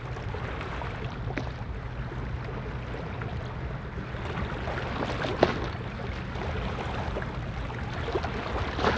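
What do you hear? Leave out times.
Low, steady engine hum of boat traffic on the fjord.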